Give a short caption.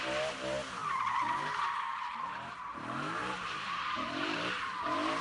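BMW E92 M3's V8 revving up and down repeatedly while its rear tyres squeal continuously as it spins doughnuts, the tyres smoking on the asphalt.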